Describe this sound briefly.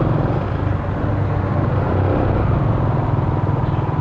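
Yamaha Sniper 155 underbone motorcycle's single-cylinder engine running steadily as it rides slowly through traffic, with road and wind noise picked up by a handlebar-mounted action camera.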